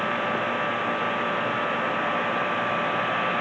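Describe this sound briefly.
Propane gas burner hissing steadily as the gas flows.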